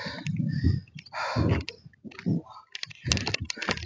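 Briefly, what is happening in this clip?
A man panting heavily from the effort of climbing a steep hill.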